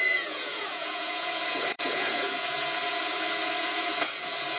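Hercus PC200 CNC mini lathe spindle running, with a steady motor whine that falls in pitch during the first second as the spindle slows from 3000 rpm to 1500 rpm for thread cutting. There is a brief dropout near two seconds in and a short hiss a little after four seconds.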